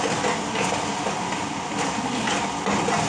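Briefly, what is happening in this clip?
A metal spatula and a ladle knocking and scraping against a metal wok while stirring, in irregular clinks.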